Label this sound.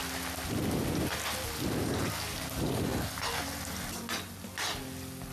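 deep frying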